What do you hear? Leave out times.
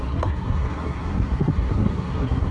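Electric pedestal fan running, its air blowing onto the microphone as a steady low rumble and rushing noise, with a few sharp clicks from its controls.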